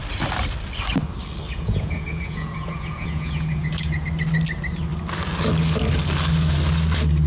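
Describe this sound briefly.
Wind rumbling on the microphone.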